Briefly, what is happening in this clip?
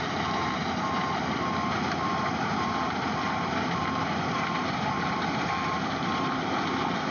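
New Holland CX 7.90 combine harvester running steadily while harvesting corn with an 8-row Dominoni corn header: a continuous, even mechanical noise of engine and threshing machinery with steady underlying tones.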